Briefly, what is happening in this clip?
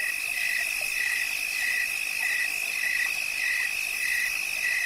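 Night-time chorus of calling insects and frogs.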